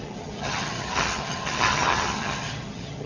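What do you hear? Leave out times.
Off-camera clatter and rummaging in a kitchen drawer while a fork is fetched.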